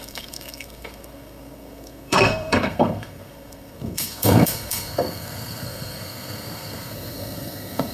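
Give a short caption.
Kelp stock pouring into a stainless steel pan of chicken.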